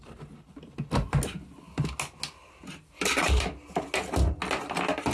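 A mains plug pushed into a wall socket with a click, followed by a run of irregular knocks, clicks and rustles from handling.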